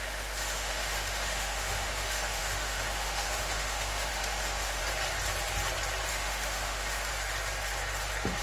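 Coconut milk sizzling and bubbling in a frying pan under a load of fresh vegetables, a steady hiss, with one light knock near the end.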